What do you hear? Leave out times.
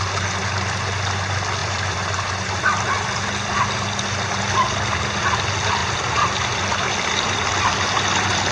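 Water of a pondless waterfall spilling over a stone ledge and running through a shallow gravel-and-boulder stream bed: a steady splashing trickle.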